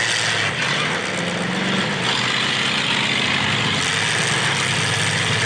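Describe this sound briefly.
Demolition derby cars' engines revving up and down under hard throttle.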